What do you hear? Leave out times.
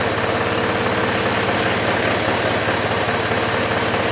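Washing machine spin basket spinning with a 1 kg unbalanced load and no balancer, the tub and cabinet shaking hard from the imbalance.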